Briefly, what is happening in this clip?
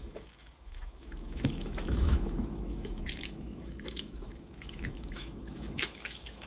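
A person chewing a mouthful of food with the mouth closed.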